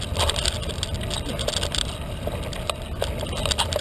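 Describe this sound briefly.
Felt carbon 29er mountain bike ridden at speed over a dirt trail: steady tyre and trail noise over a low rumble, with constant small clicks and rattles from the bike.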